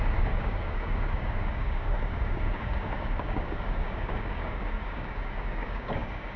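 Vehicle driving slowly along a gravel track: a steady, rough low rumble of engine and tyres, with a couple of faint ticks from stones.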